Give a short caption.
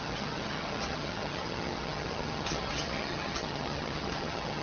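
Instant ramen noodles being slurped and eaten.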